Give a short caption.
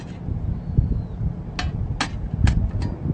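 Thin hinged metal panels clicking and clacking as they are unfolded and handled, in irregular sharp knocks, some with a short metallic ring.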